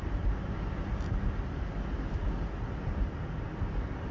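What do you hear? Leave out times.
Steady road and tyre noise with engine hum from inside a moving car's cabin, heaviest in the low range.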